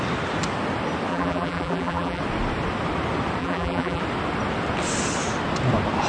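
Steady rush of flowing river water, with a few faint ticks and a brief higher hiss about four and a half seconds in.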